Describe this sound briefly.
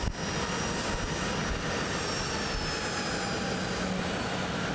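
Boeing 737's CFM56 jet engines running with a steady whine over the hiss of heavy rain as the airliner taxis on a soaked runway.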